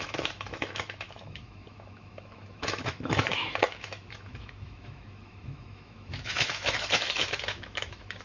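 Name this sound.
plastic sachet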